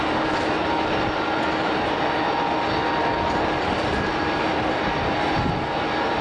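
Tupolev Tu-154M's three Soloviev D-30KU-154 turbofans running at taxi power: a loud, steady jet rumble with a faint whine on top.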